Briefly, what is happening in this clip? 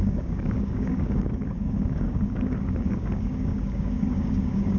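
Steady wind rush on the microphone of a road-bike-mounted camera riding in a racing group at 25 to 30 mph, with a constant low rumble of road noise beneath.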